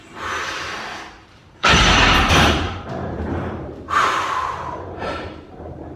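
Lifter breathing hard while straining through a heavy barbell bench press. There is a soft breath, then a sudden loud forceful exhale about one and a half seconds in that trails off, and two shorter breaths after it.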